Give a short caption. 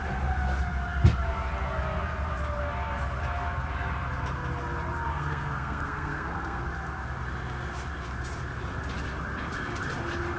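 A siren wailing.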